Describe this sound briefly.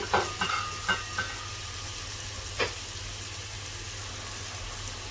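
Peeled taro corms tipped from a steel colander into an aluminium pot.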